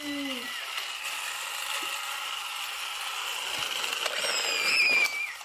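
Battery-powered toy race car running along a flexible plastic track, its small motor whining and its wheels rattling over the track segments. Around five seconds in the whine gets louder and then slides down in pitch.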